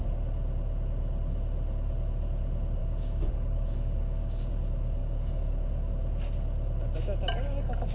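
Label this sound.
reversing alarm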